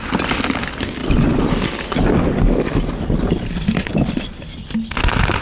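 Pressed gym-chalk donuts being crushed: a dense run of crunching and crumbling with many small cracks, and a louder burst of crunches near the end.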